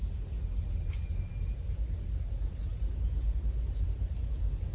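A steady low rumble, with a few faint, short bird chirps above it.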